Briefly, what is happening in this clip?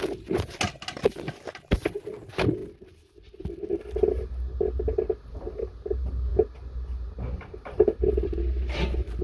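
Chimney inspection camera scraping and knocking against the sooty flue walls as it is pushed along, with many irregular clicks and a low rumble underneath.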